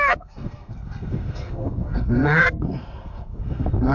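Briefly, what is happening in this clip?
Canada goose honks.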